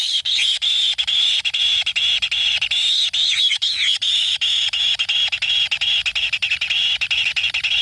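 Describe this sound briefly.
Kingfisher nestlings begging in their burrow nest: a dense, continuous high-pitched buzzing chatter of rapid pulsed calls.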